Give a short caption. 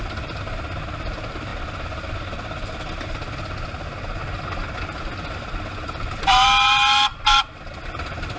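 Steam whistle of Green Goddess, a 15-inch gauge Pacific steam locomotive, blown from the cab.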